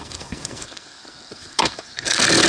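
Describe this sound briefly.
Hacksaw cutting through a small aluminium part clamped in a bench vise.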